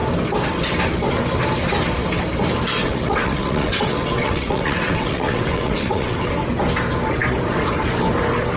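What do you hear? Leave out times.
Water running into a Whirlpool top-loading washing machine as it fills, a steady rush with scattered small clicks and knocks of the machine and clothes being handled.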